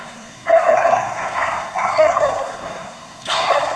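A dog vocalising twice, about a second apart, each call drawn out at a steady high pitch.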